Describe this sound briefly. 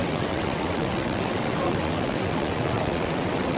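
Steady rushing of a rocky mountain river: water running over stones, an even noise that holds unchanged without a break.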